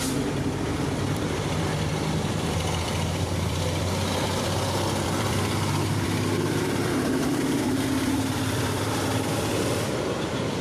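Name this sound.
vehicle engine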